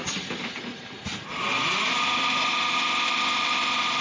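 Scattered clicks and knocks, then, about one and a half seconds in, the piston filling machine's electric motor spins up, rising in pitch, and settles into a steady whining hum.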